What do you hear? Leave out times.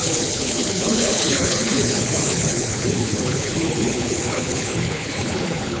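Steady murmur of crowd chatter and general hall noise, with no single sound standing out.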